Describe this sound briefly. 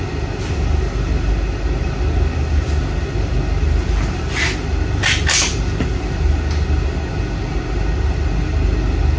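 Steady low hum of an indoor shooting range. A few light clicks and knocks come from a rifle being handled in its mechanical shooting rest.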